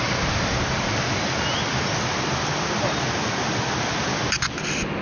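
River rapids rushing, a steady, even roar of white water over rocks. Two brief sharp clicks about four seconds in.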